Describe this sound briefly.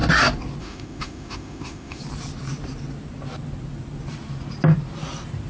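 A sharp knock.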